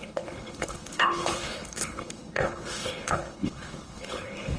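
A plastic rice paddle and chopsticks scrape and tap against the coated inner pot of a Cuckoo electric rice cooker, working loose the crust of cooked sweet rice stuck to the bottom. The sound is scattered clicks and scrapes, with two knocks that ring briefly, about a second in and about two and a half seconds in.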